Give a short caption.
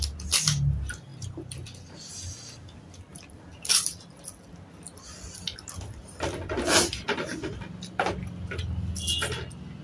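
People eating with their hands: chewing, with light clatter and scattered sharp clicks of fingers, food and cutlery against plates and dishes.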